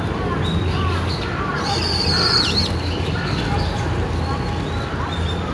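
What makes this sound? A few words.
birds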